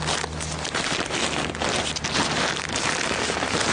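A plastic bag being handled and folded, crinkling irregularly. A low steady hum fades out about a second in.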